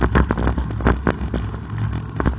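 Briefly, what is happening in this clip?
Wind rumbling and buffeting on the microphone of a camera riding along on a road bicycle, with many irregular knocks and rattles.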